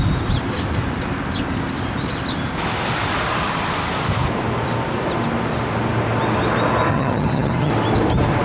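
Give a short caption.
Outdoor ambience.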